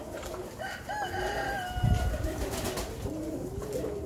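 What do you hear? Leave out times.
Alföldi-Körösi tumbler pigeons cooing, many low coos overlapping.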